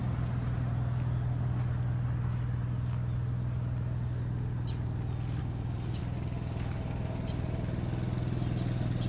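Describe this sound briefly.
Steady low hum of an engine running at a constant speed.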